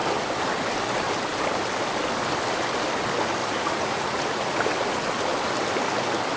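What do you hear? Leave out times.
Spring water of the Mototaki Fukuryusui underflow pouring down a mossy rock face in a dense, steady rush.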